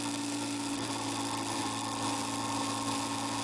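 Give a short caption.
Motorcycle cruising at steady highway speed, heard from a camera mounted on the bike: a steady engine drone and whine with wind rush.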